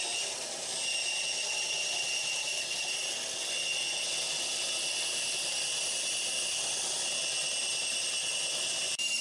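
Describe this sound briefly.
Bandsaw running and cutting along a marked line in a hardwood strip.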